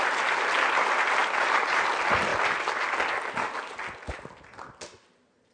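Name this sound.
applause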